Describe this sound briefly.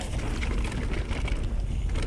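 Wind rushing over the microphone of a mountain bike rider descending a dirt trail at speed, with the rumble of the tyres on the dirt and scattered clattering of the bike over bumps.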